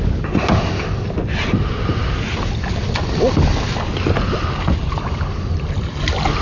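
Water splashing and slapping against a boat's hull, with wind on the microphone and a few light knocks; a hooked chain pickerel splashes at the surface beside the boat as it is brought to the net.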